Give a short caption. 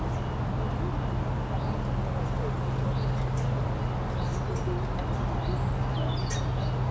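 Boat engine running with a steady low hum while small birds chirp now and then above it.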